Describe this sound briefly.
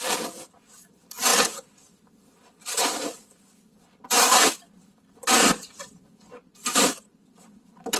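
Snow shovel scraping and scooping snow off wooden steps.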